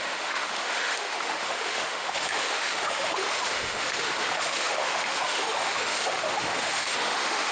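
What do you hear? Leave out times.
Water splashing and lapping around a kayak as it is paddled through choppy lake water, with the splash of paddle strokes.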